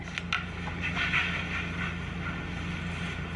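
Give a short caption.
Tinny audio of a dance video played back through a phone's small speaker, with little bass.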